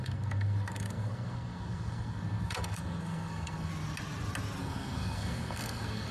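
A ratchet and socket extension clicking and clinking against metal as the oil filter housing bolts of a BMW N54 engine are tightened: a few separate sharp clicks over a steady low hum.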